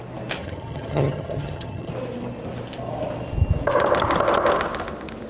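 A quick run of knuckle knocks on a door, about a dozen strokes in under a second, a little past the middle.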